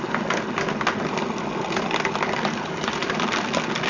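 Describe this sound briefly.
Food processor running, blending a pork meatball paste with ice cubes: a steady motor hum with frequent sharp clicks and knocks as pieces of ice are chopped against the blade and bowl.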